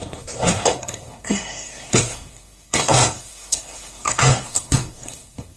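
Die-cut cardstock and cutting plates handled on a crafting table: a string of irregular sharp taps and clicks with soft paper rustling, the loudest knocks near the middle.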